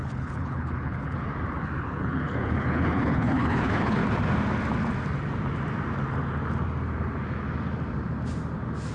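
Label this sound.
broom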